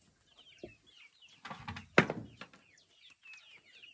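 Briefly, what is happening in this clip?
Chickens clucking and chirping.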